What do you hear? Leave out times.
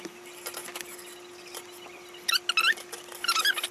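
Rubber mouse cable squeaking as it is pulled through a tissue wet with nail polish remover. The squeaks come in several short, high runs, with light rustling in between.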